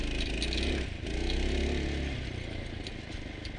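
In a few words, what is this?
go-kart engine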